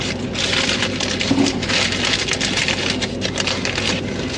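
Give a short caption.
Close chewing and crunching of fast food, a run of irregular crunchy bursts.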